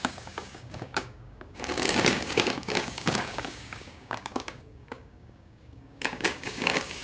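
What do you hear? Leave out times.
Plastic foil snack bags crinkling as they are handled and set down in a row, in irregular bouts with short pauses between.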